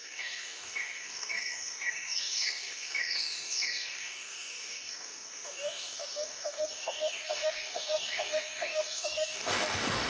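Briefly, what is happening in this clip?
Birds chirping and calling over one another.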